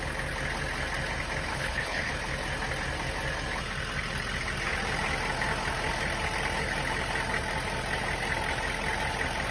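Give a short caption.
A 2000 Hummer H1's 6.5-litre turbo-diesel V8 idling steadily, heard from underneath the truck. It runs so the cooling system builds pressure and shows where the coolant leaks.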